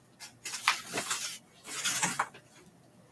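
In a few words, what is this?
craft knife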